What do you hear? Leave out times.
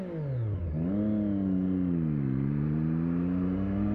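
Motorcycle engine heard from the rider's seat.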